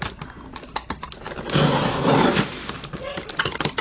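Product box being opened and its packaging handled: a run of small clicks and taps, with a brief scraping, rustling slide about one and a half seconds in.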